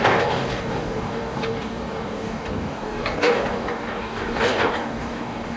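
Caterpillar tracked scrap-handling machine running steadily, its engine and hydraulics holding a constant tone, with several sharp metallic clanks and scrapes as its grapple works on and lifts off a crushed car body.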